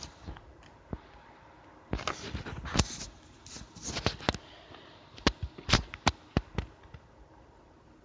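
Close handling noise: an irregular series of sharp taps and clicks with a little rustling, as fingers grip and move a small plastic toy figure right at the microphone.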